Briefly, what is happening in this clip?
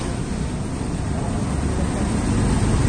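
A motor vehicle passing on the road.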